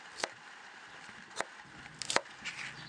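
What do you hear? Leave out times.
Kitchen knife chopping through a cucumber onto a plastic cutting board: sharp, separate chops, about seven of them at an uneven pace.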